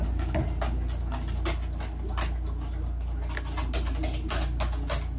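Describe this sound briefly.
Cockatoo moving about on a hard tiled floor.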